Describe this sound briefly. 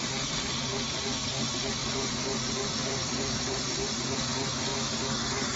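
Steady faint hiss with a low hum, with no distinct clicks, knocks or mechanical events.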